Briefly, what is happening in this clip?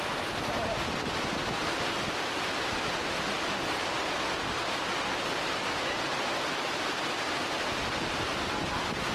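A steady, even rushing noise, wind or water in the canyon.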